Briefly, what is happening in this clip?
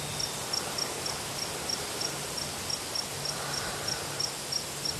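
An insect chirping.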